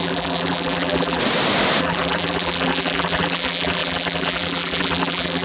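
Steady rushing noise of ocean surf breaking and washing up a sandy beach.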